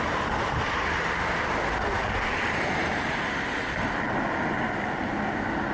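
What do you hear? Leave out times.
Electric multiple-unit passenger train passing beneath on a double-track line.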